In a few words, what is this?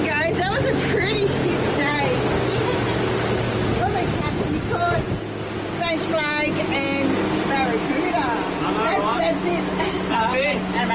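motorboat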